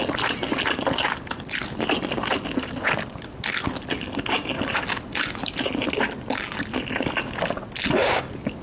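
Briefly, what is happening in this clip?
Close-miked eating sounds of saucy, cheesy Buldak instant noodles with chewy rice cakes: slurping noodles and wet, sticky chewing, with many small mouth clicks.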